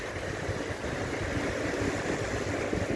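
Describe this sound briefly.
Surf breaking and washing up the beach, a steady rushing noise, with wind buffeting the microphone.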